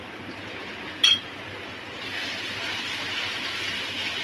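Onions and ginger-garlic paste sizzling in hot oil in a wok. The spatula clinks once against the pan about a second in, and from about two seconds in the sizzle grows louder and steadier as the paste is stirred into the oil.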